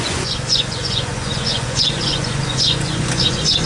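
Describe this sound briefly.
Outdoor rural background of insects and birds.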